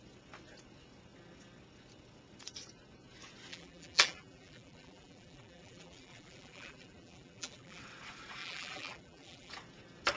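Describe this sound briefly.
Canvas straps being pulled through metal cam buckles and cinched tight around a wooden lattice plant press.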